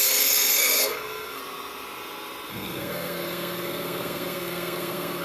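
Rebar being ground on a Queen City 12" x 2" pedestal grinder's 36-grit stone wheel, a loud gritty hiss that stops about a second in when the bar is lifted off. The grinder keeps running. A second steady machine hum starts up suddenly about halfway through.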